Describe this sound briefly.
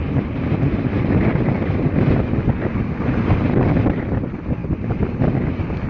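Wind rushing over the microphone of a camera riding on a moving road bike, gusting unevenly.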